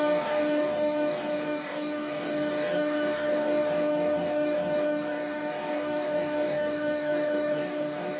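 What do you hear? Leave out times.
MK1325C2 double-spindle CNC router running and cutting grooves in a board: a steady whine of several held tones from the spindles over the hiss of the cutter and dust extraction.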